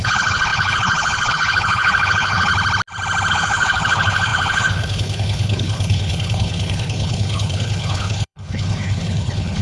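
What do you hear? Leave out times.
A parade-route police siren.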